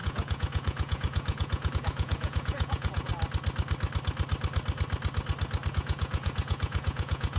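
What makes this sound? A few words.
water pump engine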